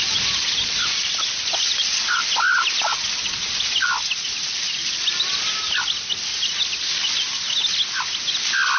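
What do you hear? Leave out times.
A chicken clucking.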